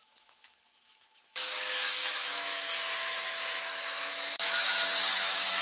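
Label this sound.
jigsaw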